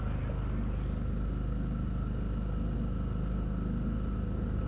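Small skiff's outboard motor running steadily at cruising speed, an even hum with a thin steady whine above it, and water rushing past the hull.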